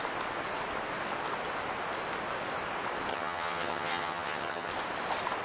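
Steady hiss of a trail camera's microphone, with scattered faint ticks and rustles from a mountain lion and her cub moving over rocks and dry leaves at a watering hole.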